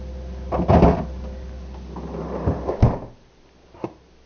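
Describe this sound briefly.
Freezer drawer of a GE PFE29PSDSS French-door refrigerator being handled: the plastic basket knocks and clacks as it is slid and moved.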